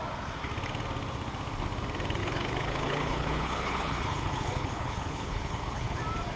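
Small motorbike engine running as it rides through city traffic, with the steady hum of the motorbikes and tuk-tuks around it.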